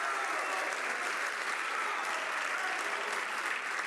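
Members of Parliament applauding in the chamber: steady, dense clapping with faint voices mixed in.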